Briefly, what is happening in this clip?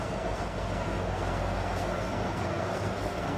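A pair of EMD SD70ACe diesel-electric locomotives, 16-cylinder two-stroke 710 engines, pulling a loaded freight train toward and past the listener.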